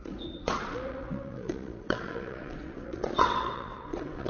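Pickleball paddles striking a hard plastic pickleball in a rally: four sharp pops about a second and a quarter apart, with lighter taps between them.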